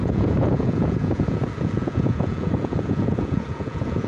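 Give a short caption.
Wind buffeting the microphone while riding a motor scooter, a loud ragged rumble with the scooter's engine running steadily underneath.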